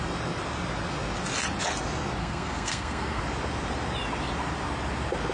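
Steady low outdoor background noise, with a few brief clicks about one and a half and two and a half seconds in.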